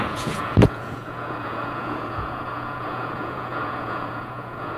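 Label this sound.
click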